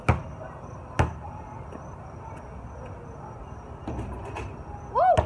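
Basketball dribbled twice, two sharp bounces about a second apart near the start. A shot follows, and near the end a player gives a short exclamation that rises and falls in pitch.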